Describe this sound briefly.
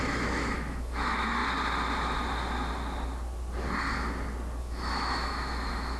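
A woman's deep, audible breathing as she holds downward-facing dog.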